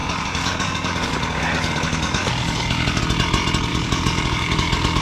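A small petrol engine running steadily at a constant speed, with an even buzzing drone.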